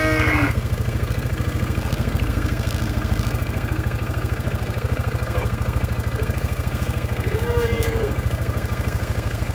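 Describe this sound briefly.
Cattle mooing close by.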